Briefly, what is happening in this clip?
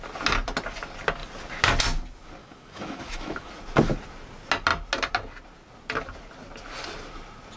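Hard plastic clicking, knocking and scraping as the hinged tilt stand of a plastic laptop cooling pad is worked up and down by hand and folded flat.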